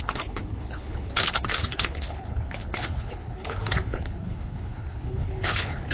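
Recyclable containers clattering as they are emptied and handled: a rapid run of clinks and clanks, with the thickest bursts about a second in and again near the end.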